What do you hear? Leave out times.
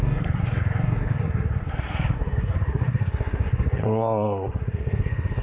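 Motorcycle engine running at low speed with a steady low rumble, plus clatter and knocks from a rough, rocky road.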